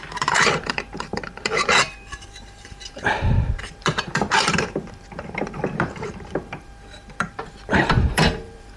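Aluminium test strips scraping and clattering against the jaws of a bench vice as they are set in and the vice handle is turned to clamp them. Irregular short scrapes and knocks come in about half a dozen bunches, with quiet gaps between.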